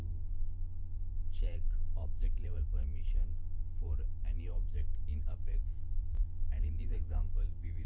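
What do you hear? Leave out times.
Loud, steady electrical mains hum in the recording, a low drone with a stack of buzzing overtones.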